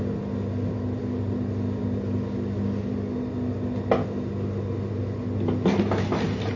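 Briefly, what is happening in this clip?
Industrial lockstitch sewing machine stitching a fabric strip in runs.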